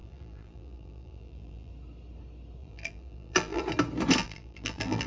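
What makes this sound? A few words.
pressure cooker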